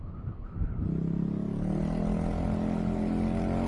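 TVS Ntorq scooter's single-cylinder engine running loud through a broken exhaust muffler. It picks up about a second in and then holds a steady note.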